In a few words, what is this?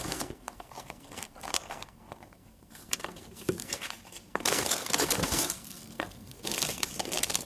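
paper bag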